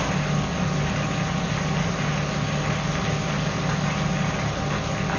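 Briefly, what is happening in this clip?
Fish frying in hot oil in a covered frying pan on a gas stove.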